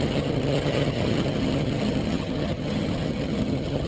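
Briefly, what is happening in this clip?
Ducati Monster 800's air-cooled L-twin engine under way, its pitch climbing steadily and dropping back at each gear change, over a constant rush of road noise.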